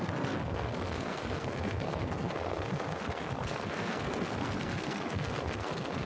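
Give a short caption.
Steady rumble of a moving vehicle: engine and road noise mixed with rushing wind, running without a break.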